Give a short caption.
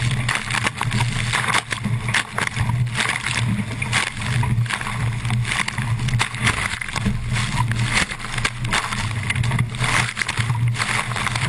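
Water rushing and splashing past a small sailboat's hull at speed. Heavy wind buffets the boat-mounted camera's microphone in low, uneven gusts.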